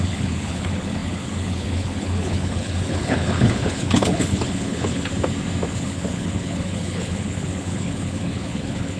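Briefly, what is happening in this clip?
Hino 260 JD dump truck's six-cylinder diesel engine running, heard from inside the cab.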